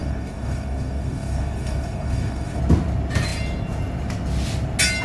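Steady low rumble of a gas stove burner heating a pot of water, with a few light metallic clinks, the last near the end as the pot's glass lid is put on.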